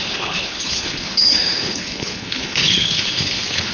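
Court shoes squeaking on a wooden gym floor: several short, high-pitched squeaks, mixed with a few sharp knocks.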